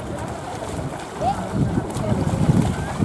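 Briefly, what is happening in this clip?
Wind buffeting the microphone in uneven gusts, with faint, distant voices of people talking underneath.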